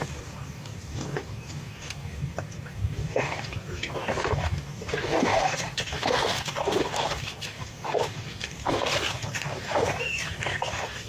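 Bare feet stepping through wet paddy mud, giving faint irregular squelches and sloshes that begin about three seconds in, over a steady low hum.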